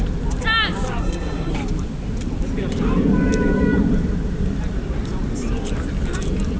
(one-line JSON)
{"title": "Westside Park, Johnson Rd NW, Atlanta, GA, USA - Greenspace & Playground", "date": "2021-11-24 16:29:00", "description": "Families with children and all the associated sounds, as captured from a park bench. People pass around the bench multiple times, and light wind can be heard. Planes are also present. A low cut was added in post.", "latitude": "33.78", "longitude": "-84.44", "altitude": "261", "timezone": "America/New_York"}